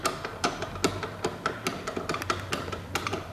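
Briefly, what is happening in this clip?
A socket ratchet clicking as it runs down and tightens a motorcycle's rear brake caliper bolt. A few scattered clicks come first.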